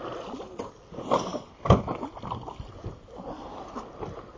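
A hooked fish splashing and thrashing at the surface beside the boat as it is brought in for netting, with a sharp knock just before two seconds in.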